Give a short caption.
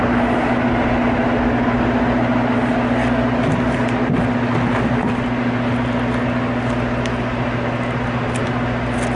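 A steady low hum of a running appliance fills the room.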